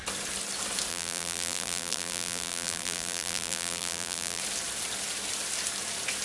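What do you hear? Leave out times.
Heavy rain falling steadily through an open window: a dense, even hiss of rain with scattered sharp ticks of individual drops.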